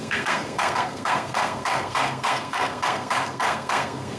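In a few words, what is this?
knocking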